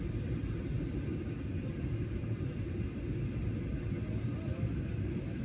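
Steady low rumble of a Boeing 737-800's CFM56-7B engines and the air rushing past the fuselage, heard from inside the cabin over the wing as the jet descends toward landing.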